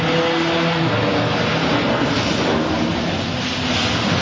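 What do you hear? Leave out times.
Loud, harsh scraping and grinding as one cruise ship's hull and balconies rub along another's, picked up by a phone microphone.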